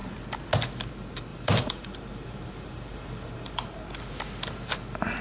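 Irregular keystrokes and clicks on a computer keyboard, a dozen or so scattered taps with the loudest a little under one and a half seconds in.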